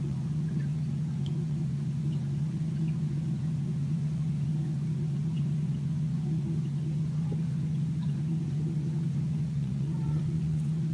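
A steady low hum, unchanging throughout, with a few faint, scattered ticks.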